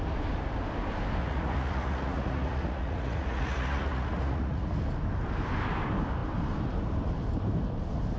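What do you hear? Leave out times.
Car driving: a steady low rumble of road and engine noise.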